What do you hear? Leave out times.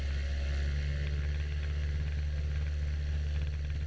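Aviat Husky's propeller-driven piston engine running on the ground.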